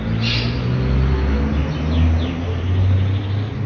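Low mechanical hum that swells through the middle, with a short sharp click about half a second in and a few bird chirps near the middle.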